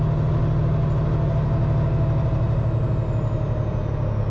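Semi truck's diesel engine running steadily, heard inside the cab, with a faint high whine that slowly falls in pitch as the driver eases off rather than pushing for the light.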